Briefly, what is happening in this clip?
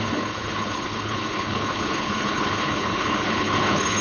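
Steady mechanical drone of an industrial pulsed UV laser machining station at work on carbon fibre reinforced polymer.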